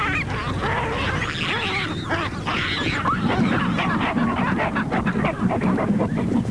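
Baboon troop calling: many overlapping short grunts and barks, with deeper repeated grunts in the second half.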